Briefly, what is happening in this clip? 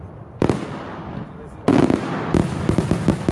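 Daytime fireworks display: a couple of single bangs.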